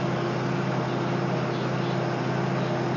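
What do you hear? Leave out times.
Diesel engine of a train standing at the platform, idling steadily as a constant drone with a low hum and a few held tones.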